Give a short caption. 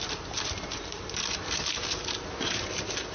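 Knife cutting through a freshly baked, crisp oat slab on parchment paper.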